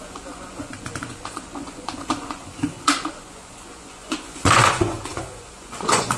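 Stainless-steel electric kettle and its parts being handled on a workbench during repair: a run of small clicks and taps, a louder clunk about halfway through, and a few more knocks near the end.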